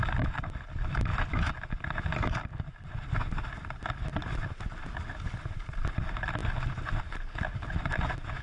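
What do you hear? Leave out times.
A mountain bike ridden fast over a bumpy dirt trail: wind buffeting the microphone, with frequent uneven knocks and rattles from the bike jolting over the ground.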